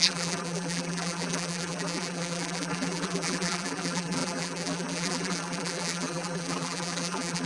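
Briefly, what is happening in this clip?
Steady rain falling as an even hiss, with scattered sharp ticks now and then.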